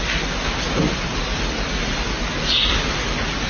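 Steady background hiss, with a soft thump about a second in and a brief high-pitched sound near three seconds.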